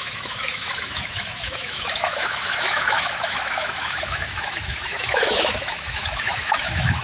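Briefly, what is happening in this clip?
Shallow paddy water trickling steadily over and through a woven bamboo-slat fish trap laid in a cut in the field bund, with a few louder splashes as hands work in the water.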